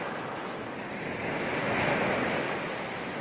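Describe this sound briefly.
Small sea waves breaking and washing up a sandy beach.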